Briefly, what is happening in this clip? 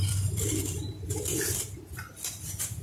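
A spoon scraping against the sides of a small saucepan of melted dark chocolate, in a series of short, faint scrapes.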